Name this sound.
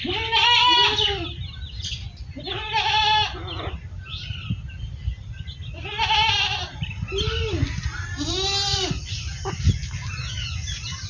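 farm animal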